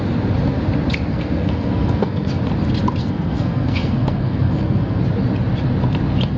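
Tennis rally on a hard court: sharp racket-on-ball hits and ball bounces about a second apart, with short squeaks from players' shoes, over a steady low rumble.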